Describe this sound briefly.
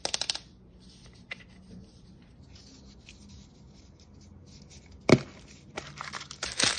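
Peeling, tearing and crinkling of the seal sticker and wrapper on a plastic L.O.L. Surprise toy ball, with scattered crackles and clicks.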